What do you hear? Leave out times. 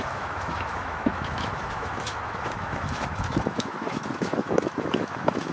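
Footsteps and scuffing taps over a steady outdoor hiss.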